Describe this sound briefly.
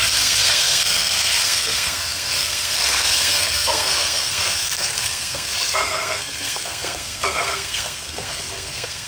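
Chicken breast and vegetables sizzling in a stainless steel wok while a wooden spatula stirs and tosses them, with a few short squeaks along the way.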